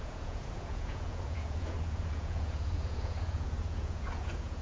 Juniper Island, ON, Canada - Juniper Island Porch
On the porch of the Juniper Island Store (before it opened for the summer season), looking out over Stony Lake, on a warm sunny day. Recorded with Line Audio OM1 omnidirectional microphones and a Zoom H5.